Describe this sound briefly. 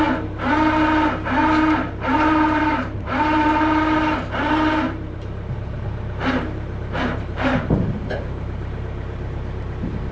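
Electric chain hoist motor whining in about a dozen short start-stop bursts, the same pitch each time, as it inches an engine down on its chain; after the bursts stop, a steady low hum and a few clicks remain.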